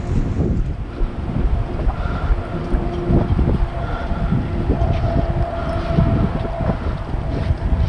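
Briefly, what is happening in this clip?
Wind buffeting the microphone: a loud, uneven low rumble in gusts.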